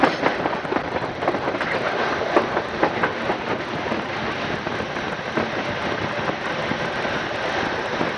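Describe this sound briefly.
CP 2000 series electric multiple unit running on the track, heard from an open window: steady wheel-on-rail and wind noise with a faint whine drifting down in pitch.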